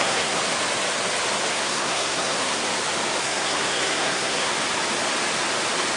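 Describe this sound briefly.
Steady rush of a small waterfall splashing into a rocky creek pool.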